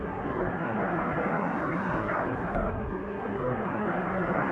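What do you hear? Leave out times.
Jet engine noise from a formation of Aermacchi MB-339 jet trainers flying past.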